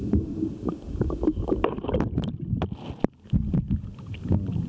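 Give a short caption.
Underwater camera knocking and bumping in the water, giving an irregular low thumping rumble.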